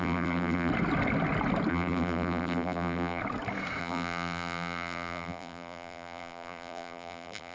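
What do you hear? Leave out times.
Scuba diver's regulator heard underwater.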